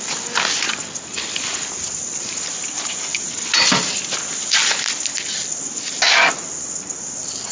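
Aerosol can of fire-block foam sealant being handled and sprayed into gaps in short hisses, with a few brief knocks and rustles; the longest hiss comes about six seconds in.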